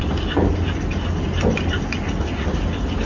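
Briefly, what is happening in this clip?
Tiny metal spatula scraping and clicking against a miniature steel pan as a thick coconut mixture is stirred, with scattered light metallic clinks.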